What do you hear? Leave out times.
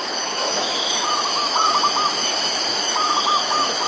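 Steady high insect drone.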